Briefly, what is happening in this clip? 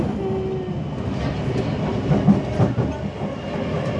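Singapore MRT train running between stations, heard from inside the carriage: steady wheel-on-rail running noise.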